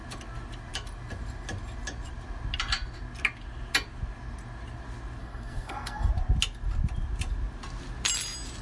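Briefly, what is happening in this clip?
Scattered metallic clinks, taps and rattles of hand tools and brake parts being handled while a rear brake caliper is unbolted and worked off its bracket, over a steady low background hum.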